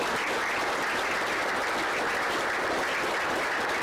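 Audience applauding loudly, a dense, steady clapping from many hands.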